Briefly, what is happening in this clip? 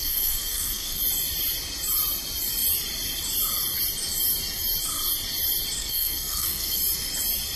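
Night chorus of crickets chirping in rapid, evenly repeating pulses over a steady high-pitched trill.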